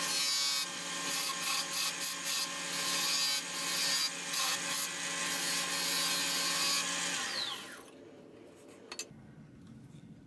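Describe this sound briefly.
Wood lathe running with a steady motor hum while a turning chisel cuts a wooden spoon handle, the cuts coming in uneven bursts.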